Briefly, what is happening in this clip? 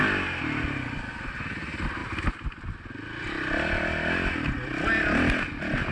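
Honda dirt bike engine revving up and down with the throttle, swelling several times, with occasional sharp knocks and rattles.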